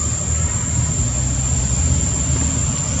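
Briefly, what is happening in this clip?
Steady outdoor background noise: a low rumble under a continuous high-pitched tone.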